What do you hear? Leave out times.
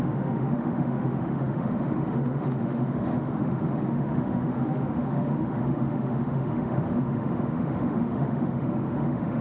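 Steady cabin noise of a jet airliner in flight: an even, unbroken rush of engine and airflow noise with a low steady hum.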